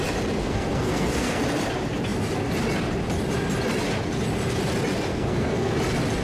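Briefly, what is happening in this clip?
Freight train rolling past, steel wheels clicking steadily over the rail joints, with a few brief, thin, high wheel squeals.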